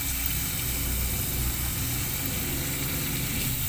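Potato slices sizzling faintly in hot oil as a spiral-cut tornado potato deep-fries, over a louder, steady low motor-like hum.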